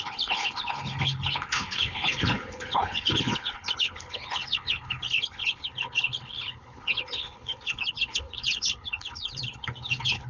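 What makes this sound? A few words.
chicks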